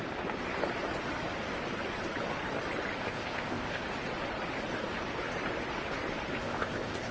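Steady, even rushing of a small woodland creek running.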